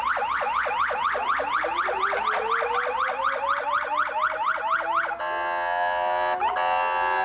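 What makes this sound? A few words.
siren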